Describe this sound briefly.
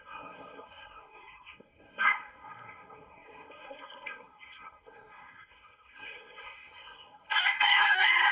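Caged chickens clucking.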